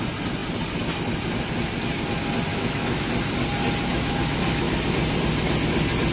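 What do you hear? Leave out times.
Diesel-electric locomotive of a passenger train running in along the platform, its engine rumble growing steadily louder as it draws near.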